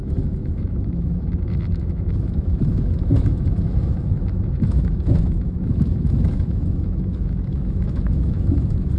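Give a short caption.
Car driving, heard from inside the cabin: a steady low rumble of road and engine noise, with one sharper knock late on.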